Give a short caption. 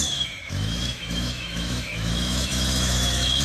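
Diesel engine of a loaded light truck running under load.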